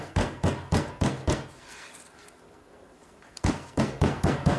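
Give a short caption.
DeWalt DW735X thickness planer spinning down after a pass.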